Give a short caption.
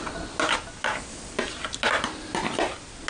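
Cooked soybeans being tipped from a plastic bowl into a glass Pyrex bowl.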